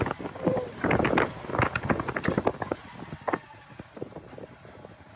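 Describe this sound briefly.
Honda CB450T Hawk's parallel-twin engine running roughly.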